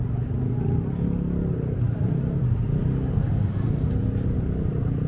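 A motor vehicle engine running steadily with a low, even hum, over general street noise.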